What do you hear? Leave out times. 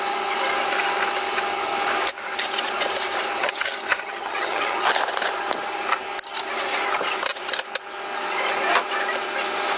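A steady mechanical hum, with light scratching and clicking as small circuit boards and a hand tool are handled on a tabletop.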